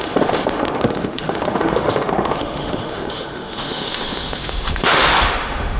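Fireworks and firecrackers popping and crackling in the background, with a loud short burst of noise about four and a half seconds in.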